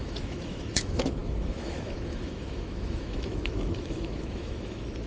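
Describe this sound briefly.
Riding noise of a bicycle: a steady low rumble of wind and rolling tyres, with a few sharp clicks.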